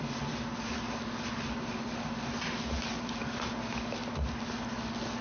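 Wooden rolling pin rolling out pizza dough on a wooden board: a few faint, soft knocks, the clearest about four seconds in, over a low steady hum.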